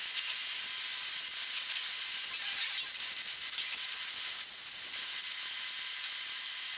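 A steady, high hiss with a few faint whining tones through it and little in the low range.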